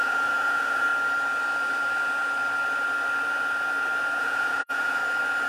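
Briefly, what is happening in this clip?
Embossing heat tool running steadily: an even blowing hiss with a high, steady whine, melting black embossing powder on a stamped image.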